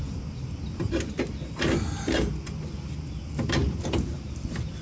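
Steel suspension parts knocking and clinking as a new lowering spindle is handled and seated onto the ball joints. There are a few sharp metal knocks, loudest about two seconds in and again near four seconds, over a steady low rumble.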